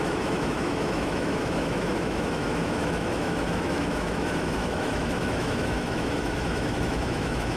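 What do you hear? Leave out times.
Constant engine-room din of a ship's running diesel machinery, led by the 1000 hp Hanshin main marine diesel engine. It is a steady deep rumble with level high tones above it, unchanging throughout.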